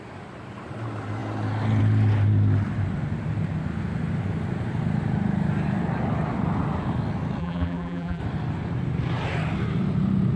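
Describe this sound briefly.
Road traffic: motorbikes and cars passing close by over a steady low engine drone.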